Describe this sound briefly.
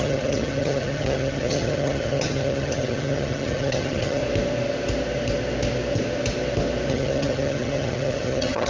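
Boning knife cutting and scraping along beef rib bones.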